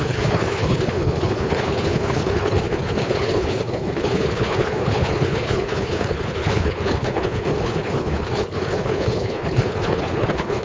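Steady road and wind noise inside a moving car, with wind buffeting the microphone.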